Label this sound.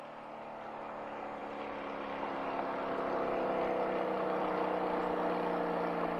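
sports car engine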